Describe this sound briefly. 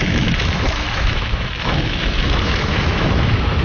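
Nanrobot Lightning wide-wheel electric scooter riding fast over a gravel path: a steady rough rumble and crackle of the tyres on the gravel, with the scooter shaking from the vibration.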